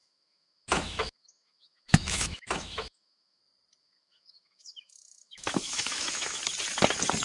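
Small stone chips scraped up with a miniature metal shovel and dropped into a small metal dish, three short rattling scoops, then a longer rattling spill of gravel poured out of the dish starting about five and a half seconds in.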